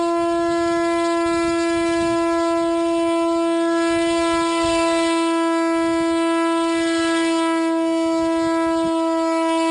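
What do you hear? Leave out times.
Motor and propeller of a 1.6 m Zagi foam flying wing running at a constant throttle during a hand-held static thrust test. It makes a loud, steady, high-pitched drone that holds one pitch throughout.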